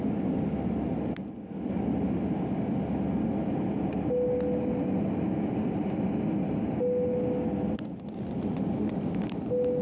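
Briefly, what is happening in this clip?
Steady low rush of airliner cabin noise during the descent to land.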